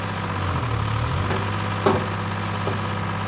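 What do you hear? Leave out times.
Dynahoe 160 backhoe's engine running steadily while the boom and bucket dig.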